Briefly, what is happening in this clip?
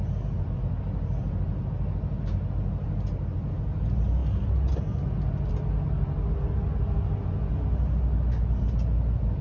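Steady low rumble of a train running through a long rock tunnel, heard from inside the driver's cab.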